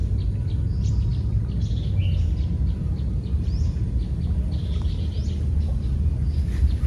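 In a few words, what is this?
bird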